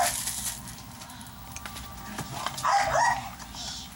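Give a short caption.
Plastic DVD case being handled.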